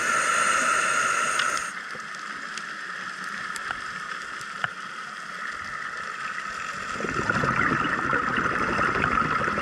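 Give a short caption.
Scuba diver breathing through a regulator underwater.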